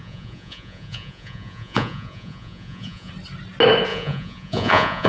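Stainless steel tumbler, used as a dough cutter, clinking on hard surfaces: a faint tap, then one sharp ringing knock about three and a half seconds in, and a quick run of three or four clinks near the end as it is dipped into a ceramic bowl of flour.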